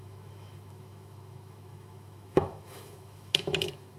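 A chef's knife pressed down through a frozen log of sablé dough, the blade knocking sharply onto a plastic cutting board about two and a half seconds in. Near the end there is a brief clatter of a few quick knocks.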